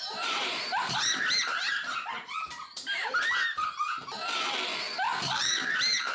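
Several girls shrieking and laughing loudly at once, in high-pitched overlapping bursts.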